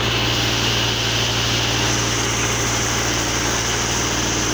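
Sawmill engine running steadily, a constant low drone with a high hiss over it.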